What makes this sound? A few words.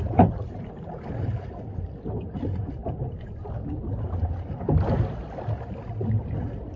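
hull slap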